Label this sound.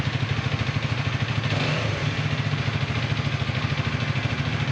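motorcycle exhaust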